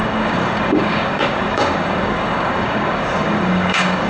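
Low steady room noise broken by four short, sharp clicks or taps: three close together between about one and two seconds in, and one more just before the end.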